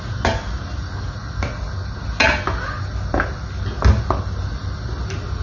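Wooden spoon stirring a thick pork blood stew (dinuguan) in a stainless steel pan, knocking against the pan's side and base at irregular intervals, loudest about halfway through. This is the steady stirring that keeps the blood thickening without clumping.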